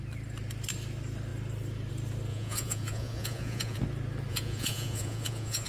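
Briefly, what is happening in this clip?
Aluminium cot poles clinking and clicking as their sections are handled and fitted together, in sharp irregular clicks, a few of them louder than the rest. A steady low hum runs underneath.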